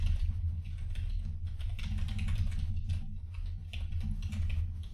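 Typing on a computer keyboard: a quick, uneven run of key clicks over a steady low hum.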